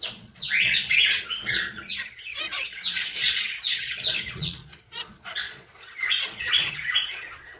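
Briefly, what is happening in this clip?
Zebra finches calling.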